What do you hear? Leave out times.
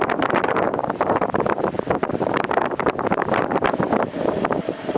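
Strong wind buffeting the camera microphone, with sea waves breaking on the shore. The noise changes abruptly several times where the shots change.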